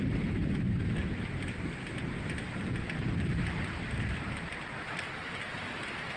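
Steady rain hiss with low rolling thunder that swells near the start and again about three seconds in.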